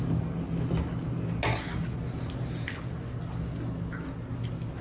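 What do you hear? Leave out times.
Dishes and utensils clinking and tapping during a meal, with about half a dozen sharp clinks spread through, over a steady low hum.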